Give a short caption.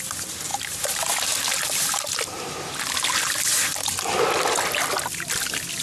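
A crumbly block of packed sand broken apart by hand into a tub of water, loose grit trickling and splashing into the water in long runs with short breaks.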